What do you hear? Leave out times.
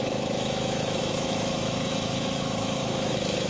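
Ford LT lawn and garden tractor's small engine running steadily as the tractor creeps forward in a pull.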